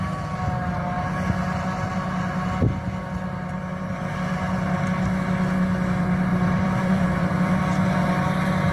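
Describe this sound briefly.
John Deere 8400i self-propelled forage harvester at work picking up and chopping grass: a steady engine-and-chopper drone with a strong low hum, growing louder as the machine comes closer, together with the tractor running alongside.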